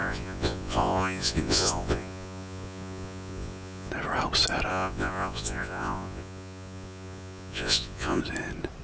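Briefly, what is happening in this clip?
A man whispering close to the microphone in short, breathy phrases with pauses between them.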